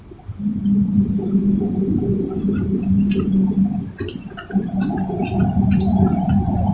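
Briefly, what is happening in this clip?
Crickets or similar night insects trilling in a steady, high-pitched chorus.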